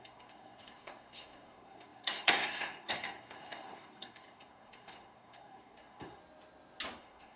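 Light clicks and knocks of bakeware and utensils being handled, with a louder clatter and scrape about two and a half seconds in.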